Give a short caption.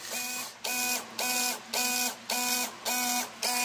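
Landing gear mechanism of a model P-38 running as the gear extends.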